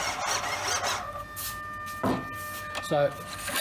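Radio-control elevator servo buzzing as it drives the elevator through the rotary drive, then a steady high whine as it holds position. A single sharp click a little past two seconds in.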